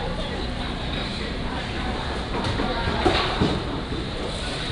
伸港公有零售市場, Shengang Township - Walking in the indoor market
Walking in the indoor market, Traffic sound, Vendors
Shengang Township, Changhua County, Taiwan, 15 February 2017, 09:48